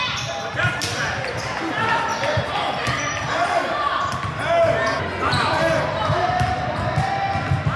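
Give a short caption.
A basketball game echoing in a large gym: the ball dribbling and bouncing on the hardwood court, with players and spectators calling out. A few short high squeaks or tones stand out now and then.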